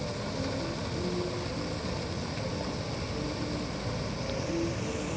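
Illuminated fountain's water jets spraying and splashing down into the basin: a steady rushing noise.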